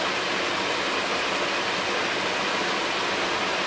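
Mutton curry sizzling steadily in oil in a steel kadai over a gas flame, at the browning stage where the oil has separated from the masala.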